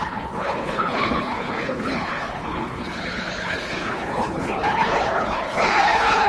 Rodez, France - La récréation
les écoliers en récréation
Schoolchildren in Recreation
May 2017